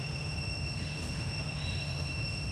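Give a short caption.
Steady high-pitched insect drone, one unbroken tone, over a low rumble of outdoor background noise.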